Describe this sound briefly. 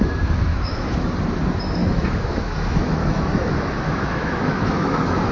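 Road traffic and wind noise, steady and low.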